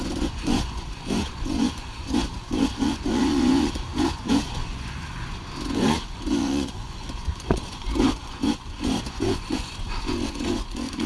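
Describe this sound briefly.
250 cc off-road dirt bike engine heard from onboard, revving up and falling back over and over as the rider works the throttle, with clatter and knocks from the bike running over rough terrain.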